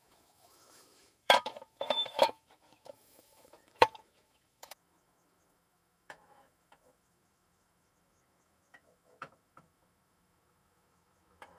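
Small hard objects clinking and clattering as they are handled: a quick cluster of clinks about one and a half seconds in, a single sharp knock about three and a half seconds in, then a few faint, scattered ticks.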